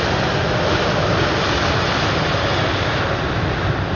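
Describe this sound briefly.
Boeing 777X's twin GE9X turbofan engines at takeoff thrust.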